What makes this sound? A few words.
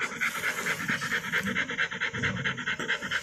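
dog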